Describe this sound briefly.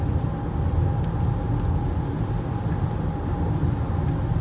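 A car driving on a rain-wet freeway, heard from inside the cabin.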